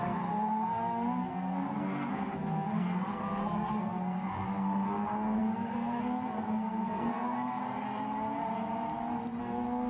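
A pack of Renault Mégane Trophy race cars with 3.5-litre V6 engines running hard as they pass. Several engine notes overlap and rise and fall in pitch as the cars accelerate out of the corner.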